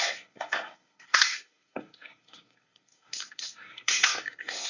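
Pani puri being eaten fast: a run of short, irregular crunches of the crisp fried shells and wet mouth noises from the water filling.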